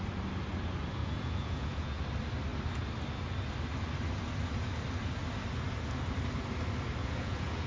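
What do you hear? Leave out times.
Heavy-haul truck engine running low and steady as it slowly tows a train car on a multi-axle low-loader trailer.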